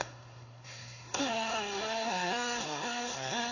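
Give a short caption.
HTP Pro Pulse 220 MTS welder running double-pulse (pulse-on-pulse) MIG on aluminum pipe with 4043 wire.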